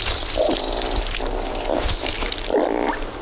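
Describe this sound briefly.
Black lemur making a series of short, low animal sounds as it mouths and rubs a millipede against its fur, with scattered sharp clicks.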